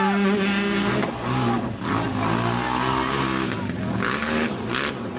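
Several enduro dirt bike engines revving up and down as the riders work round the course, the pitch rising and falling as they accelerate and shift. A few short rushes of noise near the end.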